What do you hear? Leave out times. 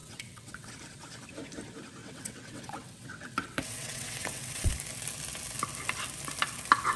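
A wooden spoon beats eggs in a wooden bowl with light clicking strokes.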